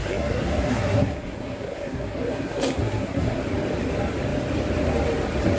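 Steady mechanical rumble with a constant whine running through it, heard from inside an airport jet bridge at a parked airliner, from gate machinery or the aircraft. There is a single short click about two and a half seconds in.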